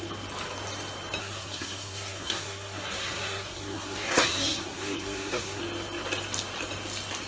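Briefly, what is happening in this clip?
A man eating with his hands at close range: quiet chewing and mouth sounds, with a few sharp smacks or clicks spread through, over a steady low hum.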